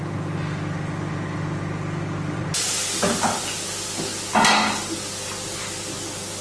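A steady low hum, then a steady hiss of food sizzling in a lidded frying pan over a low gas flame, with two short clinks about three and a half and four and a half seconds in.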